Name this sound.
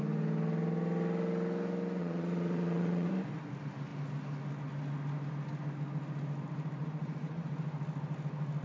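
car engine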